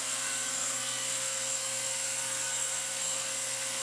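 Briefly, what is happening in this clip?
Align T-Rex 250 SE micro electric RC helicopter hovering: the steady whine of its electric motor and drivetrain over the whir of the rotor blades.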